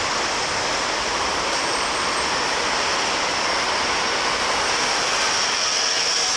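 Steady noise of heavy, congested city road traffic heard from above, swelling a little for a couple of seconds near the end.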